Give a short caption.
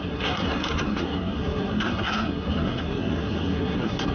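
JCB backhoe loader's diesel engine running steadily under load while the backhoe digs, with scattered sharp knocks and scrapes of the steel bucket against soil and stones.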